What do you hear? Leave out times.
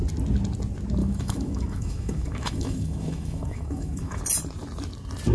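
Flat wooden spatula stirring chicken curry in a clay pot, scraping and knocking against the earthenware.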